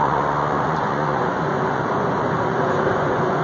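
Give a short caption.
Steady rushing background noise with a faint low hum, even throughout with no distinct knocks or events.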